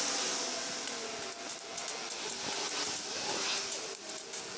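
Irregular sharp snaps and crackles of twigs and branches as overgrown brush is cut and pulled back. Behind them is a faint engine drone whose pitch drifts.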